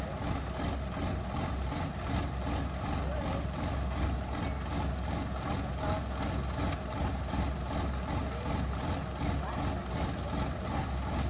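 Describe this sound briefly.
Diesel engine of the mud-bogged rice-harvesting machinery idling steadily, with no rise or fall in speed.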